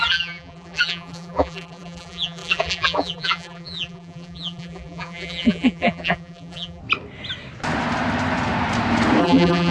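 Baby chick peeping: a string of short, high peeps, each sliding down in pitch. About seven and a half seconds in, a steady rushing noise starts abruptly.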